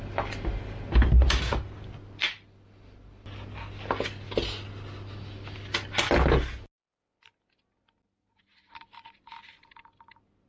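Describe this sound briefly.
Hands handling a small brushless motor's wires and an EPP foam fuselage on a wooden bench: scattered clicks, scrapes, rubbing and a few louder knocks over a steady low hum.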